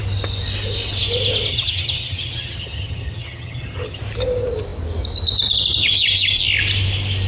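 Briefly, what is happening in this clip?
Garden birds singing and chirping continuously.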